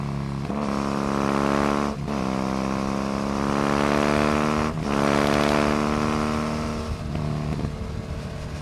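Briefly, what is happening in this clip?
BMW F800GS parallel-twin engine through a LeoVince slip-on exhaust, accelerating hard through the gears.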